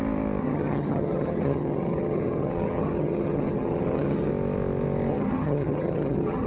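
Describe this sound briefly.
Dirt bike engine running hard under the rider, its revs rising and falling continuously as the bike climbs a rough, rocky trail.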